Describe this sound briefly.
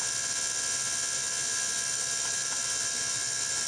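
Small electric liquid-circulation pump running steadily, circulating water through an ultrasonic tank, with a hum made of several steady high tones.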